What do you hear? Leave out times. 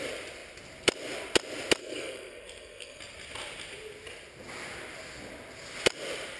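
KSC MP7 gas-blowback airsoft gun firing single shots, each a sharp crack, in two strings.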